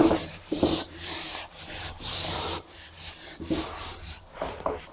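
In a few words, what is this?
chalkboard eraser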